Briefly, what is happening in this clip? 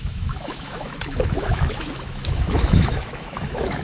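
Packraft being paddled through a narrow channel in dense reeds.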